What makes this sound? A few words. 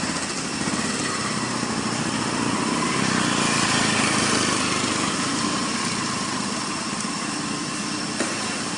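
vehicle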